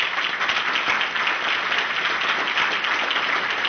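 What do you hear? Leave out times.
Audience applauding: a dense patter of many hands clapping.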